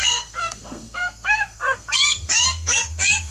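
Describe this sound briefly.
Newborn puppies crying in high-pitched squeals while the mother dog noses and handles them.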